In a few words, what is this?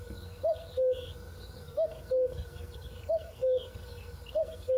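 cuckoo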